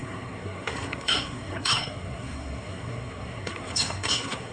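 Plastic bag of shredded melting cheese crinkling in four short, sharp crackles as it is shaken out and lifted away.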